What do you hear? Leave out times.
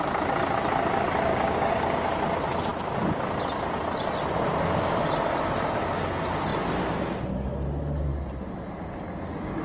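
Diesel coach engines running as coaches pull away and drive past in slow town traffic, mixed with car engines and tyre noise.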